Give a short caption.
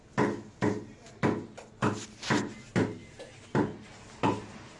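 A heavy cleaver chopping on a wooden butcher's block.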